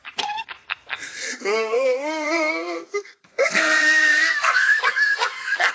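Loud laughing: one long, wavering laugh, then after a short pause a run of quick, repeated laughs.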